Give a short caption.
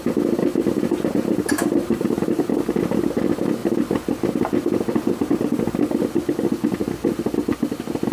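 Black & Decker drip coffee maker brewing a rinse cycle of plain water after vinegar cleaning: a fast, steady gurgling from the heater that slowly grows fainter.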